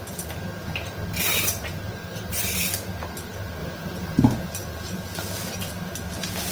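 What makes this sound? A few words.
vegetable peeler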